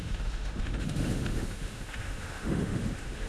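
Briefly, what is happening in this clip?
Wind buffeting a helmet camera's microphone on a fast mountain-bike descent, over the rumble of tyres on dirt and gravel and a few sharp rattles from the bike.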